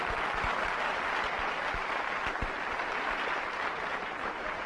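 Live audience applauding steadily in response to a joke.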